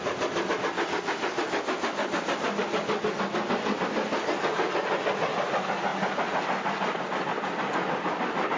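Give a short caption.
Steam locomotive working hard as it runs past.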